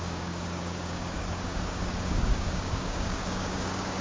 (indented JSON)
{
  "title": "quattropani - wind",
  "date": "2009-10-23 14:05:00",
  "description": "wind in trees near little village quattropani, lipari island.",
  "latitude": "38.51",
  "longitude": "14.92",
  "altitude": "348",
  "timezone": "Europe/Berlin"
}